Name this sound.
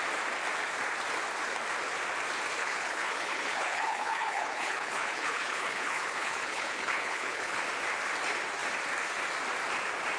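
audience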